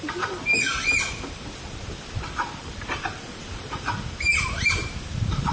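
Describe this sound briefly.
Short, high squeaky animal calls, each sliding down in pitch, in a few clusters of two or three with pauses between.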